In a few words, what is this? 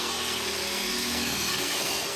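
motor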